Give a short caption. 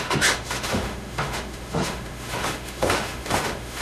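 Rustling and knocking of laundry being handled and loaded at a front-loading washing machine: an irregular run of short scuffs and thumps.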